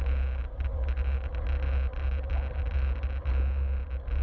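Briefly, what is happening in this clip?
Wind rushing over a bicycle-mounted action camera's microphone together with the tyres rolling on asphalt, as a road bike rides at speed.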